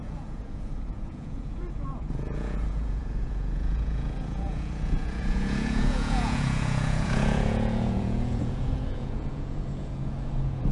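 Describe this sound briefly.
Car engine and tyre noise heard from inside the cabin while driving slowly.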